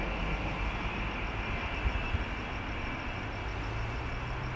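Steady low outdoor rumble with a faint, high, fast ticking of about five beats a second.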